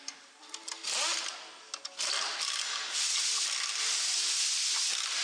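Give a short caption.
Pneumatic ratchet running in several bursts.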